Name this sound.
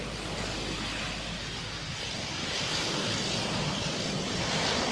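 turboprop airplane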